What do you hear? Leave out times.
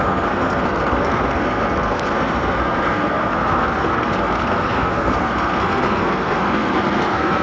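DN ice boat sailing at speed: a loud, steady rush of wind and the steel runners hissing over the ice.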